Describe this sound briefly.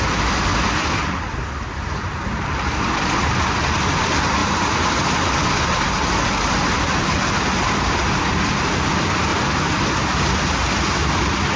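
WashTec SoftCare² Takt rollover car wash running: a loud, steady rushing noise.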